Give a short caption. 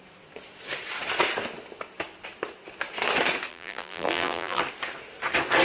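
Sheets of scrapbook paper and card being handled on a wooden table.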